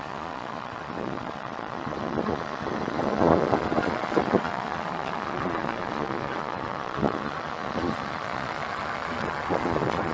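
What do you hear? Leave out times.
Vintage double-decker buses driving along the road in procession, their engines running as they approach and pass close by one after another.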